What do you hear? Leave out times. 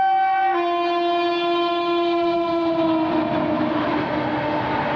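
Indian Railways express train running through a station at speed without stopping, with its electric locomotive sounding two long horn blasts.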